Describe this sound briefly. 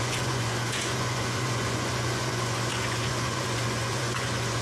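Steady low mechanical hum of a running machine.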